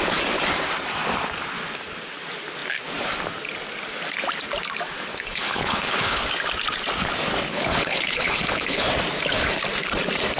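Shallow rocky stream trickling, with water splashing as hands dip and rinse in it; the splashing grows busier about seven and a half seconds in.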